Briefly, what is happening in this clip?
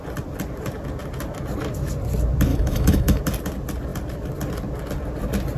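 Small, irregular clicks and scratches of a pen writing labels and hands handling cash envelopes on a table.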